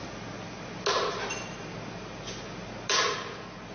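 Steel-tip darts striking a bristle dartboard: two sharp knocks about two seconds apart, each with a short ring.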